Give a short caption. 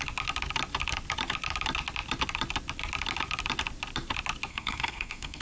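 Rama Works Kara SEQ2 60% mechanical keyboard with unlubed Kinetic Labs Salmon tactile switches, lubed Matrix stabilizers and GMK keycaps, no case dampening, typed on steadily as a sound test. A continuous patter of keystrokes with a few brief pauses.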